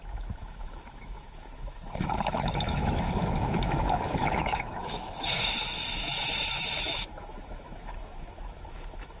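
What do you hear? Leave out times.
Scuba diver breathing underwater through a regulator.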